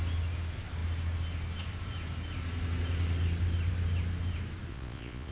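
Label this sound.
rumble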